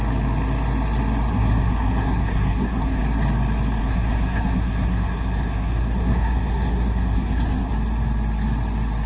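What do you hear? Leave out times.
Kubota tractor's diesel engine running steadily at low speed as it pulls a cassava planter along the ridges.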